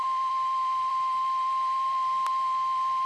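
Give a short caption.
NOAA Weather Radio 1050 Hz warning alarm tone: a single steady, unbroken beep that starts a moment in and holds at one pitch. It is the tone that signals a warning message is about to be read.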